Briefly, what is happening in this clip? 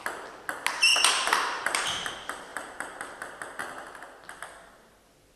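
Table tennis play: the plastic ball clicking off the bats and the Donic table in quick runs during rallies, each click with a short ring, and single bounces in the gaps between rallies.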